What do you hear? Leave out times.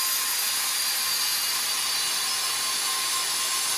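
A handheld corded power tool cutting an opening for an electrical box through a tiled wall.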